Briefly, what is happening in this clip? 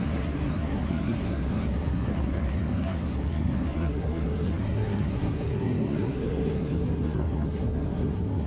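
Motorboat under way in rough seas: the engine runs steadily at speed under strong wind buffeting the microphone and the wake churning behind the stern.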